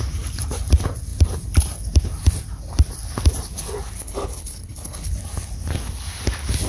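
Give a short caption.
Golden retriever panting and moving about on grass.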